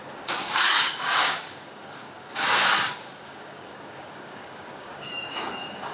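Three short blasts of hissing compressed air from a handheld air blow gun, about a second apart. Near the end, a brief high whine made of several steady tones.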